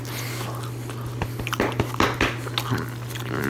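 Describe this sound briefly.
A person chewing and biting a mouthful of pizza close to the microphone.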